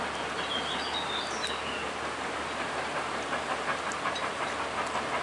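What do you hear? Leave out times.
GWR Manor-class 4-6-0 No. 7800 'Torquay Manor' working a passenger train, heard across a river: a steady rumble of its exhaust and the coaches running along the track.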